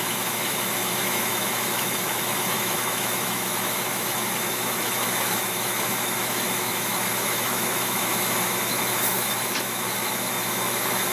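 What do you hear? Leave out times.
Metal lathe running steadily while turning a steel part mounted on its faceplate: an even machine hum with a few constant tones and no knocks.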